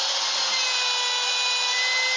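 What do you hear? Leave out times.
Trim router spindle on an Inventables CNC machine running with a steady whine while its large bit carves the roughing pass into a pine board, with a continuous hiss of cutting.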